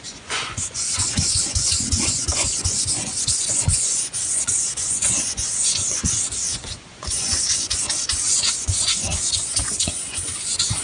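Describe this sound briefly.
Fine 4000-grit wet-and-dry sandpaper rubbed back and forth by hand on a wet guitar finish, making a soft, hissing scrape of quick strokes. This is wet-sanding out scratches before polishing.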